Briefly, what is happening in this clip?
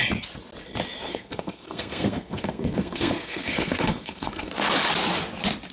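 Packing tape on a cardboard box being cut with a knife and torn away, with crinkling and scraping of cardboard as the flaps are worked open. Irregular knocks of the box against the table.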